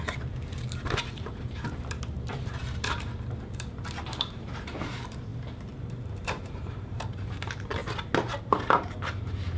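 Paper-faced foam board being handled as thin strips of foam are folded back and peeled out of the scored board, giving scattered small crackles and snaps, with a few sharper ones near the end.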